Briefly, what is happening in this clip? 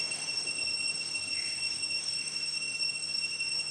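Steady, high-pitched insect drone, unbroken and even in level.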